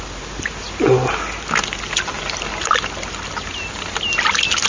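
Hands sloshing and splashing through shallow muddy water while groping for catfish, with a few sharp splashes about two and three seconds in. Near the end a short chirping call repeats several times.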